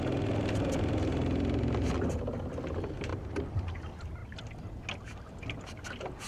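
A boat motor's low steady hum, which fades out a little over two seconds in; after it, water lapping and small splashes and clicks against the boat.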